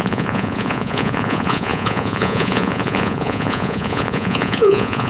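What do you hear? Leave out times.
Close-up eating sounds: chewing of spicy rice cakes and noodles, with small wet clicks. Under it runs the steady bubbling of the stew still simmering on the tabletop burner.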